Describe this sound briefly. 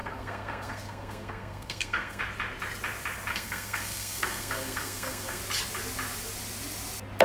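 A metal skimmer scraping and stirring rice in a cast-iron kazan, in quick rhythmic strokes.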